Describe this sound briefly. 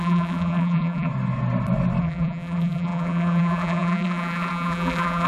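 Ariel Atom 3 supercharged Honda four-cylinder engine at full throttle on track, heard from on board.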